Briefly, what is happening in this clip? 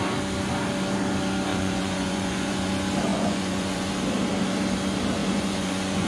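Pressure washer running steadily, its motor and pump humming under the hiss of the high-pressure water jet spraying the side-by-side.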